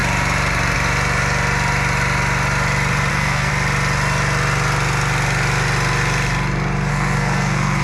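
Wood splitter's small engine running steadily at a constant speed.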